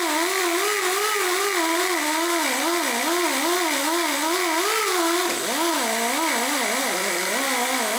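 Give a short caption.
A pneumatic die grinder with a rotary burr whines at a high pitch that wavers up and down as it is pressed into a steel hammer head.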